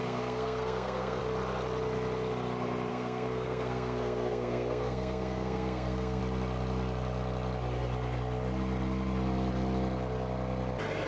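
BMW M2 Competition race car's twin-turbo inline-six idling loudly just after start-up through a straight-piped exhaust, the idle note shifting slightly about four and a half seconds in.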